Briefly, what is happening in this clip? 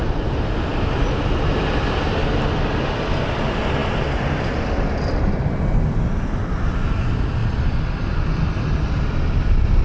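Boeing KC-135R Stratotanker's four CFM56 turbofans running at taxi power.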